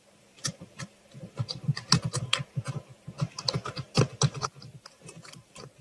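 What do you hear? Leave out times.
Computer keyboard typing.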